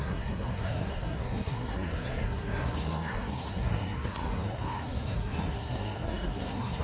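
Open-air ambience: a steady low rumble with faint, scattered chirps.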